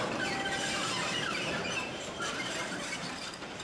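Railway carriage wheels rolling round a curve, with a wavering flange squeal and grinding that is strongest in the first half and eases later.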